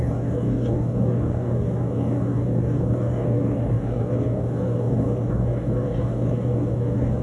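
Steady low hum with a faint even hiss of room background noise.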